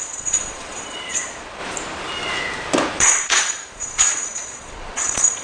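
Scattered taps, knocks and rattles of a feather teaser wand and kittens' paws striking a hardwood floor as the kittens bat and pounce at the toy, the loudest knock a little over two and a half seconds in.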